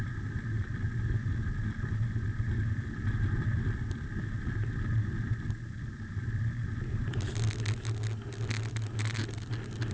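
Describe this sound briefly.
Bicycle rolling fast downhill on a gravel track: a steady low rumble of tyres and wind.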